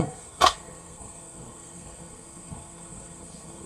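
Two sharp metallic knocks about half a second apart near the start, the second louder, as the parts of an opened outboard power head are handled on the workbench. After them, only a steady high-pitched hum in the background.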